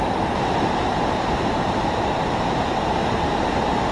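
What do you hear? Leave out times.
Steady rushing of water pouring through a river spillway, an even, unbroken wash of noise.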